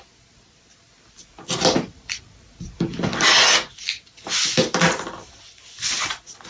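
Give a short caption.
Rotary cutter blade rolling through layered, sewn fabric strip sets against an acrylic ruler on a cutting mat, in several short cutting strokes with pauses between, as the ruler and fabric are shifted. A few sharp clicks come in between.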